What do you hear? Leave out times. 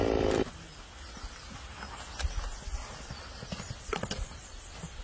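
Petrol chainsaw running at high revs while cutting a dry branch.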